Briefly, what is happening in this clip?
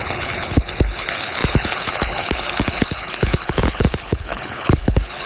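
Stick welding arc from an 8010 pipeliner rod (cellulosic electrode) running a hot pass at about 125 amps: a steady crackling hiss broken by irregular sharp pops.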